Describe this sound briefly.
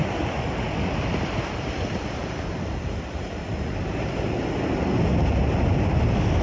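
Ocean surf breaking and washing over the sand in the shallows, with wind rumbling on the microphone.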